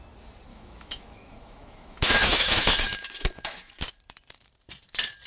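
Omega Pacific Classic straight-gate carabiner snapping under hydraulic load at about 32 kN: a sudden loud bang about two seconds in, followed by sharp metallic clinks and rattles of the chain and broken pieces for the next few seconds.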